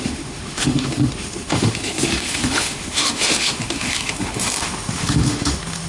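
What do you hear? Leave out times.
Many golden hamsters moving about on newspaper bedding: rustling paper and a steady stream of small scratches and clicks.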